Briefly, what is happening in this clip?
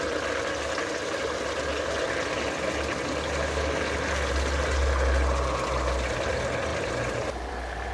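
Water of a small garden stream running and trickling over stones, a steady, even flow.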